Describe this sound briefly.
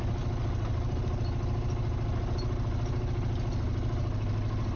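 Four-wheel-drive off-road tow truck's engine running steadily at low speed while it pulls a disabled truck hanging from its boom hook.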